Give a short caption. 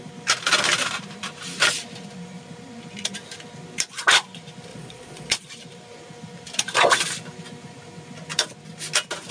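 Hand tin snips cutting galvanized sheet metal: a string of sharp, irregular snips with the rattle of the loose sheet.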